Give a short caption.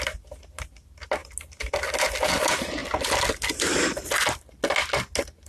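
Small plastic camera-mount parts being handled.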